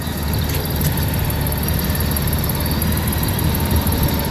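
Low, steady engine rumble that swells slightly at the start and then holds.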